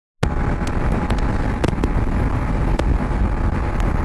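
Sound cuts in suddenly about half a second in: a motorcycle running at highway speed, with wind buffeting the camera microphone over the engine and road noise. A faint steady whine and scattered sharp ticks run through it.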